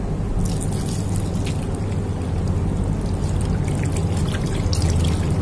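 Tap water running from a faucet into a washbasin, starting a little under half a second in, splashing and trickling as soapy hands are rinsed under the stream.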